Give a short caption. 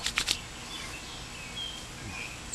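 Hands patting and slapping aftershave onto a freshly shaved face.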